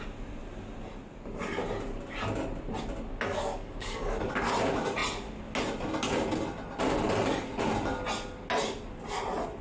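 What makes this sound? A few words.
spatula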